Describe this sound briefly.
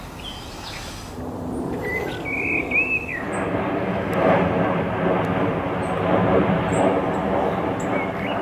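Outdoor street ambience.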